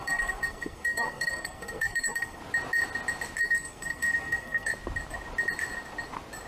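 A bell on a running English setter's collar, ringing in quick, uneven clinks as the dog moves through the cover. Woodcock hunters use such a bell to follow the dog out of sight.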